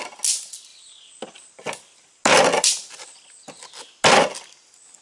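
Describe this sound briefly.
Knife and cleaver chopping on wooden cutting boards, through lemongrass stalks and beef ribs.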